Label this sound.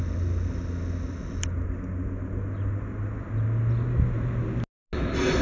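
locomotive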